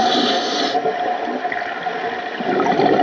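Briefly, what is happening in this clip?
Scuba regulator breathing heard underwater.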